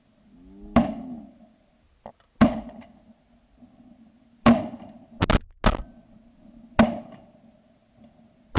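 Shotgun shots, eight in all, each a sharp crack with a short decaying tail; some come in quick pairs, around five and a half seconds in and near the end. A faint steady low hum runs between the shots.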